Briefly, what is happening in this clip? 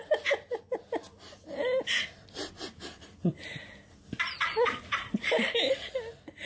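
High-pitched laughter: a quick run of short laughing pulses.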